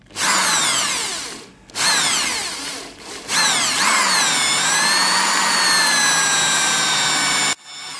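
Power drill with a roughly 4 mm bit drilling out the stripped T8 Torx pivot screw of a balisong. The motor whines in four runs, its pitch sagging as the bit bites into the metal screw head. The long middle run is steady, and a weaker last run stops shortly before the end.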